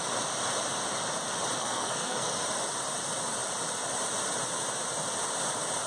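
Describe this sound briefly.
Steady rushing of a waterfall pouring into its plunge pool.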